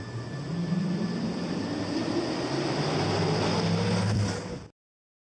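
A car driving past, its rushing road noise growing louder to a peak and then cutting off abruptly about four and a half seconds in.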